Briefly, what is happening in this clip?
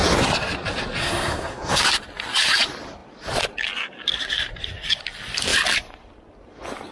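Jacket fabric brushing and scraping against the camera's microphone: a run of irregular, loud rustles and scrapes.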